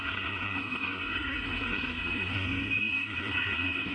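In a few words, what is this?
motorcycle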